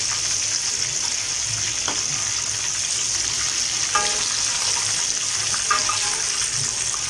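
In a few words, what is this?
deep frying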